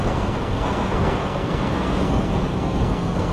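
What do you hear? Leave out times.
Keller Crono 110 scooter's engine running under way.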